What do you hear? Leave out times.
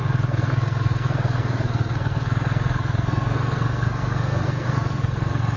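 Motorcycle engine running steadily while the bike is ridden along.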